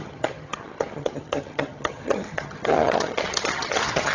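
Hand clapping in a steady rhythm, about four claps a second, with voices rising briefly around three seconds in.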